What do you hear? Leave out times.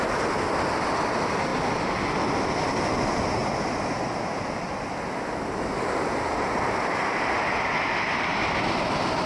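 Sea surf: waves breaking and washing up the shore.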